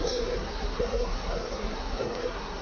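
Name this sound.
dove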